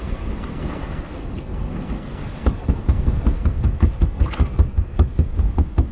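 Wind rumbling on the microphone over water around a fishing boat. About two seconds in, a regular low thumping starts, about three beats a second, and becomes the loudest sound.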